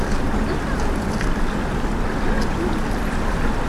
Wetlands area and elevated boardwalk, Heritage Park Trail, Smyrna, GA, USA - Next to the creek
A recording from a small observation platform overlooking Nickajack Creek. The mics were tied around a wooden support facing towards the creek. You can hear the faint sound of water as people walk the trail. A child moves in close to the recording rig, but thankfully nothing is disturbed.
[Tascam DR-100mkiii w/ Primo EM-272 omni mics]